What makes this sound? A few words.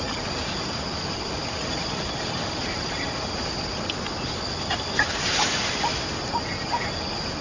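insects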